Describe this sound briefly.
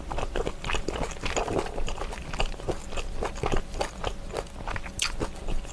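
Close-miked chewing of a mouthful of smoked pork belly.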